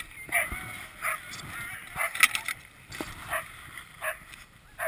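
Sled dogs yipping and whining in short, repeated cries, over a low rushing of the sled moving on snow.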